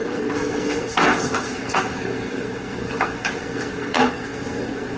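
Kitchen clatter from preparing a meal: several sharp knocks and clicks of cupboard doors and dishes, the loudest about a second in and smaller ones over the next few seconds.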